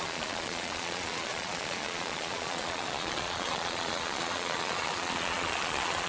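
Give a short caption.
Waterfall and stream water rushing, a steady, unbroken hiss of falling and flowing water.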